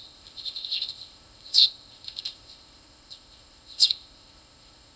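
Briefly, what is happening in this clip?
Small birds chirping.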